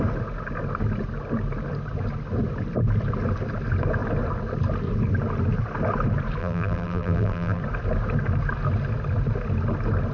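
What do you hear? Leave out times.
Water rushing and splashing along the hull of a Hobie Tandem Island trimaran under sail, with wind buffeting the microphone. A few sharp knocks stand out.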